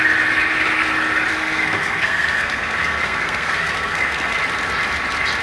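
HO scale model passenger train running along the layout track: a steady whirring of the locomotive drive and wheels on the rails, with a faint high tone.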